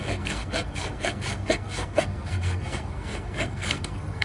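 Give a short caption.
Hand pruning saw cutting through a round of ornamental pear wood in quick back-and-forth strokes.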